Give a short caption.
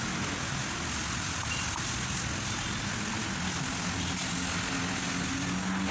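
Steady vehicle engine and traffic noise.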